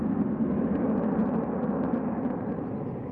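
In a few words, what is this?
jet engine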